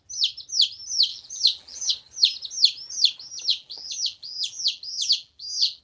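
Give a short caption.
Newly hatched chicks and duckling peeping.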